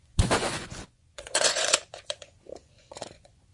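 Two short bursts of scraping, rustling handling noise, followed by a few small clicks.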